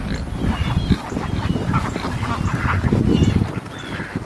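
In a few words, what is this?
garden cart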